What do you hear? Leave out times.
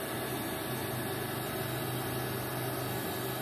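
Steady hum and hiss of an EG 250A-SC inverter stick welder set up for TIG welding stainless plate, its cooling fan running while the arc burns. A few sharp clicks.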